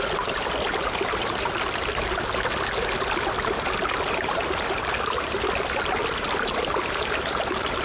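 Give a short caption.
Small creek cascading over rocks: a steady rush of running water with many small splashes and gurgles through it.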